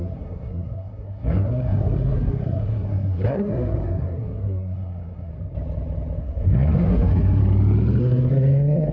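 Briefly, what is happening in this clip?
Ram 1500's Hemi V8 exhaust revved several times, each rev rising and falling in pitch.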